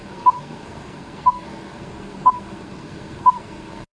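Film-leader countdown beeps: four short, single-pitched beeps evenly spaced about one second apart, one for each number counting down, over a faint steady hiss.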